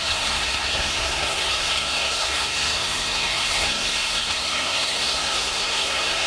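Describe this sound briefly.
The 1863 narrow-gauge steam locomotive Prince, standing in steam and hissing.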